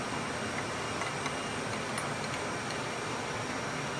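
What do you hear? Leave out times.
Steady machine drone with a hiss and a faint hum, even throughout.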